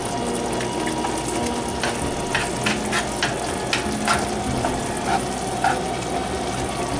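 Glass noodles in sauce sizzling in a pan over high heat while chopsticks and a plastic slotted spatula stir them, scraping and clicking against the pan. A quick run of clicks comes in the middle.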